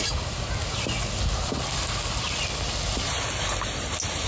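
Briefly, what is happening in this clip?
Soybean dumplings sizzling as they deep-fry in oil in a wok, with a metal spatula clicking and scraping against the wok as they are turned and lifted out.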